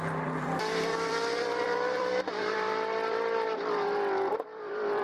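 Mercedes-Benz SLS AMG GT3's naturally aspirated 6.2-litre V8 accelerating hard, its pitch climbing through each gear and breaking at three quick upshifts in the second half.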